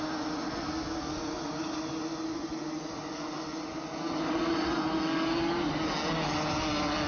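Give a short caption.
A pack of Rotax Max 125cc two-stroke racing kart engines running at high revs, several engine notes overlapping as the karts lap the circuit.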